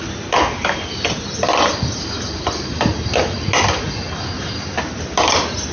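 Metal spoon scraping and clinking against a stainless steel bowl while stirring semolina and yogurt into a thick batter, in short irregular strokes with a gap of over a second before the last ones.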